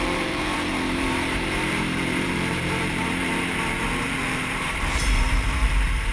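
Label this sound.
motorcycle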